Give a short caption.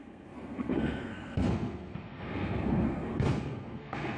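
Aerial fireworks shells bursting.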